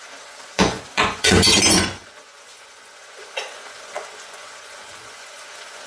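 Kitchenware being handled: two sharp knocks about half a second in, then a brief ringing clatter of pots and utensils, after which only a couple of faint clicks are heard.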